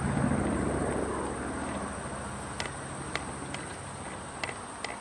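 Distant aircraft engine running, slowly fading away, over a steady high insect buzz.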